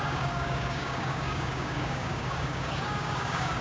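Steady low mechanical hum, like an engine running nearby, with no change in pitch or level.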